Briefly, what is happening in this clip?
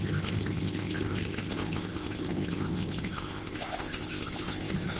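Shallow woodland creek trickling and gurgling over rocks, with a steady high insect drone of katydids singing in the background.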